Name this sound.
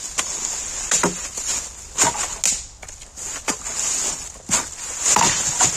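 knocks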